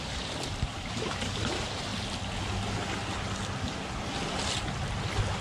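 Shallow water washing and lapping along the shoreline in a steady wash, with a few brief splashes.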